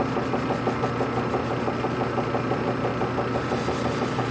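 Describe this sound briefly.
Metal lathe running steadily with its four-jaw chuck spinning, a machine hum with a fast rhythmic flutter and a constant whine, while the tool takes a test cut on the turned part.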